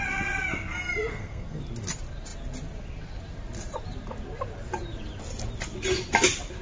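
A rooster crows for about a second and a half, then come scattered scraping strokes and clicks as a snakehead fish is scaled against a boti blade, the loudest strokes near the end.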